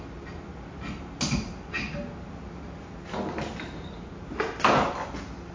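Metal handling sounds at a bench vise: a metal insert plate being set in the vise jaws and a hand file laid against it, with sharp metal knocks about a second and a half and two seconds in and longer scraping sounds near the middle and toward the end.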